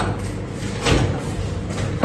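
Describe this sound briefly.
Utensils clanking and scraping against a pot and plates as food is dished up, in irregular knocks and clinks, a few of them louder. A steady low hum runs underneath.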